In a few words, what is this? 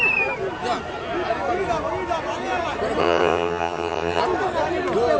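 whistle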